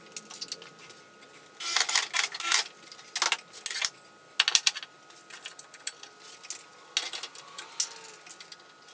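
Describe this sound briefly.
Corded power drill run in a few short bursts into a wooden bench frame, with many clicks, knocks and rattles of tools and bar clamps being handled in between.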